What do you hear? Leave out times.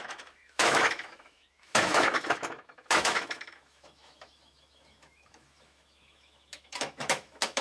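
Sledgehammer blows smashing the plastic casing of an Epson all-in-one printer.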